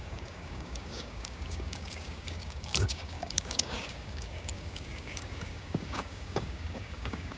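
A large Anatolian shepherd dog sniffing and snuffling at close range, in short bursts with sharp clicks around two and a half to three and a half seconds in and again near the end. Under it are light rain patter and a steady low rumble.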